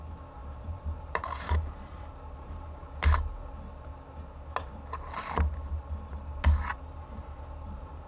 Sound effects > Objects / House appliances
FOLYProp-Blue Snowball Microphone, MCU Pencil, Put In, Out of Pencil Sharpener Hole Nicholas Judy TDC
Putting a pencil in and out of pencil sharpener hole.
Blue-brand, Blue-Snowball, foley, hole, pencil, pencil-sharpener, put